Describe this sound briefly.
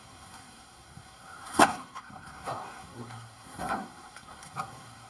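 Large 100-horsepower hit-and-miss stationary engine with twin flywheels, running slowly.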